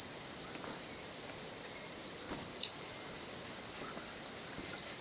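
Steady high-pitched insect chorus, a continuous drone held at two pitches, one above the other, with a single short click a little past the middle.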